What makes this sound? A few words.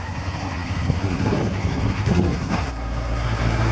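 diesel locomotive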